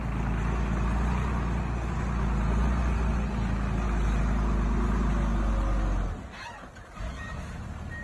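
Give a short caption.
Heavy diesel engines of earthmoving machinery (a bulldozer and dump trucks) running with a low rumble.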